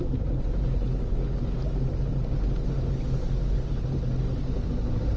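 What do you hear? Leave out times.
Small motorboat's engine running under way, a steady low hum with several fixed tones.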